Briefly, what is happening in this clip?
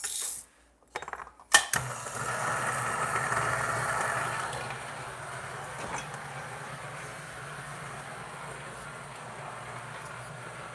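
Niche Zero conical burr coffee grinder grinding a dose of espresso beans.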